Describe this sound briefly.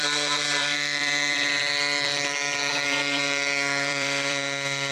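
Cycplus AS2 Pro electric mini pump running steadily as it inflates a road bike tire: a constant buzzing motor hum.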